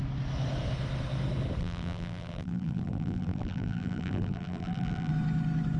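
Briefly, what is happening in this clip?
1969 Ford Mustang's V8 engine idling steadily, running again after sitting unused for several years.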